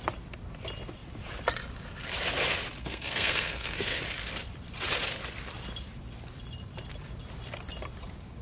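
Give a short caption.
Rustling and crinkling as a cat paws at a wand toy's crinkly green strips inside a cardboard box, with light clicking and scraping.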